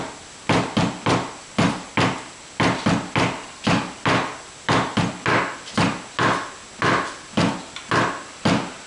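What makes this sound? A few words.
drum mallets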